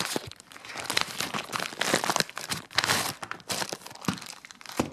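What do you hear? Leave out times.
Paper mailing envelope being torn open by hand and crumpled, in bursts of tearing and crinkling with short pauses between them.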